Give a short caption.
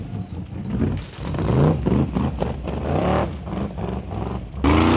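High-horsepower engines of custom-built Formula Offroad buggies revving hard as they claw up a steep dirt hill.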